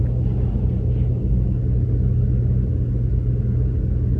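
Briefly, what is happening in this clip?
Steady low hum and rumble with no distinct events.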